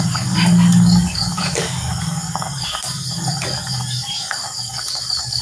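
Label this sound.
insect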